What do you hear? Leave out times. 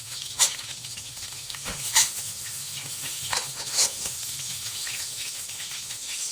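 Vietnamese spring rolls shallow-frying in hot oil in a pan, a steady sizzle. A handful of sharp clicks and pops stand out as the rolls are turned with wooden chopsticks, over a low steady hum.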